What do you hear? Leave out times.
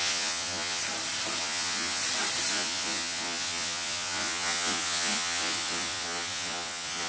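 Masala paste frying in oil in a kadai on a gas burner, sizzling steadily as it is stirred with a spatula.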